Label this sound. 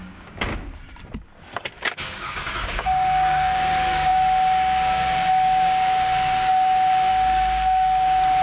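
car engine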